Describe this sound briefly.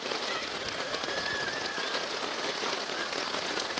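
Rain pattering close to the microphone: a steady crackling hiss of many small drop impacts.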